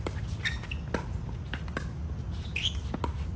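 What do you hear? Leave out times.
Pickleball paddles hitting a plastic ball in rallies.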